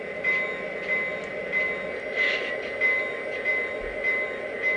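O-gauge model SD80MAC diesel locomotive running slowly on three-rail track: a steady mechanical hum with a regular pulse about every two-thirds of a second.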